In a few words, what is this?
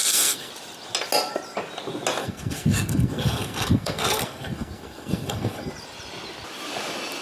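air engine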